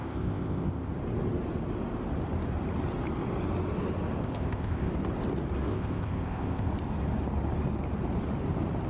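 Steady city street traffic noise: cars running and passing through a downtown intersection, an even rumble with no single sound standing out.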